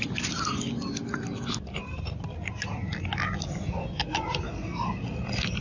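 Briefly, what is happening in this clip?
Small metal parts of an old gun's lock mechanism clicking and scraping as they are handled and fitted together by hand: irregular sharp clicks.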